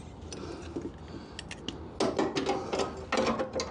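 Irregular metallic clicks and clinks of bolts and hand tools being handled as a Jeep TJ's front grille is bolted back on. The loudest clusters come about two seconds in and again just past three seconds.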